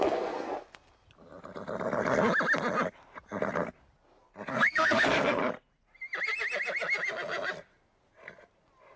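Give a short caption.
Horse vocalising.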